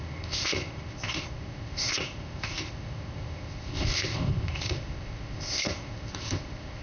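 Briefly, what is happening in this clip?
Magic: The Gathering trading cards being flipped one by one through a hand-held stack, each card sliding off and snapping onto the back of the pile.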